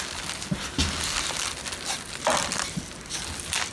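Wooden spoon spreading soft dressing in a crock pot lined with a plastic slow-cooker liner: intermittent crinkling of the plastic and soft scraping, with one sharper, louder crinkle about two and a half seconds in.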